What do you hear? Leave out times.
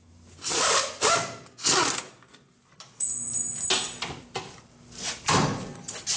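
A string of separate metallic knocks and clunks, about six, spaced out with quiet gaps: tools and brake hardware striking as the rear drum brake backing plate is unbolted and pulled off the axle housing.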